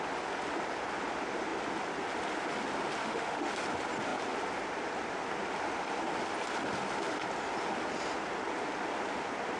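Shallow, fast river rushing steadily over stones, with splashing from a dog wading through the current, a few splashes a little before the middle and again past it.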